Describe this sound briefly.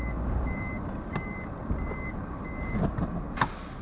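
Low-loader truck manoeuvring: a steady repeating reversing-alarm beep over the diesel engine running under load.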